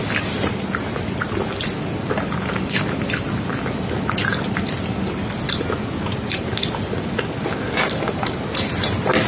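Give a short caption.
Close-miked eating by hand: soft chewing and mouth clicks of rice and curry, with small wet squishes of fingers mixing rice on the plate.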